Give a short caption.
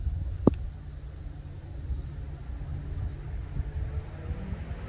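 A golf driver striking a ball off the tee.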